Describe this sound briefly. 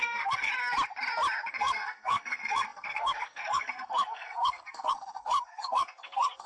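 White-breasted waterhen calling.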